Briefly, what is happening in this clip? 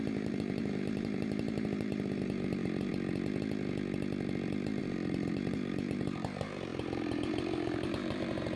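Husqvarna 365 X-Torq two-stroke chainsaw cutting into seasoned sycamore at full throttle, its pitch wavering under load.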